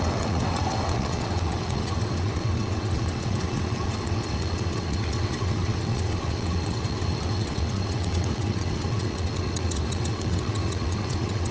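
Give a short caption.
KiwiRail DX-class diesel-electric locomotive idling steadily with a low engine hum as it turns slowly on a railway turntable.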